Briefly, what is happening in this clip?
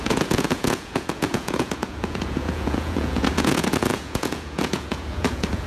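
A fireworks display: a rapid, dense, irregular barrage of bangs and crackles, with a steady low rumble underneath.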